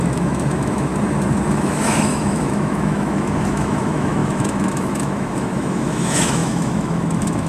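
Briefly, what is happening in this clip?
Steady engine and road noise inside a moving car.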